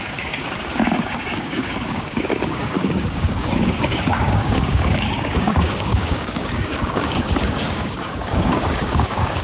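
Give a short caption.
Dog sled running along a packed snow trail: the runners on the snow and the sled rattling.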